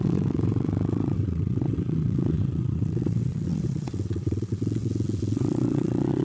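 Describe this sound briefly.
Dirt bike engine running loud as it is ridden along a narrow grassy trail, the engine note stepping up and down several times with the throttle.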